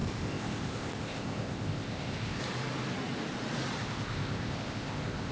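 Steady, even rushing noise of a floor-cleaning machine running, with one short knock just after the start.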